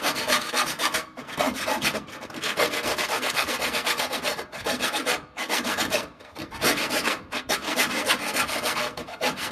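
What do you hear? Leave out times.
Edges of freshly drilled holes in a tank wall being cleaned of burrs, a steady rasping and scraping that stops briefly a few times.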